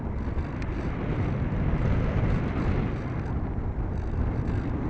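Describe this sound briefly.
Electric motor and propeller of a GWS Slow Stick RC plane whining steadily, picked up by a camera on board.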